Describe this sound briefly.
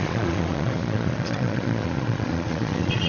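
Small motorcycle engine running steadily at cruising speed, heard from on board, with wind on the microphone and road noise.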